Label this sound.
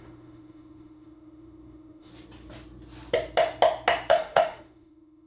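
frying pan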